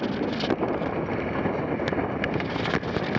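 Dog sled moving fast over packed snow: a steady hiss and rumble of the runners with wind on the microphone, broken by a few sharp knocks and rattles from the sled.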